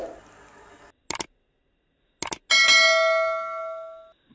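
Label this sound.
speed bag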